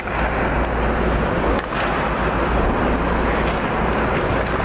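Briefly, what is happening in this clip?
Ice hockey game sound from the stands: skate blades scraping and carving on the ice, with sticks and puck clacking now and then and occasional shouted voices.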